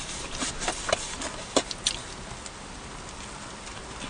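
A person chewing a mouthful of burger with crispy battered fish: a few faint crunches and mouth clicks in the first two seconds, then it goes quiet.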